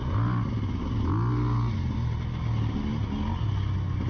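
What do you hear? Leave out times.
Off-road motorcycle engine running under way, its revs rising and falling again and again through the whole stretch.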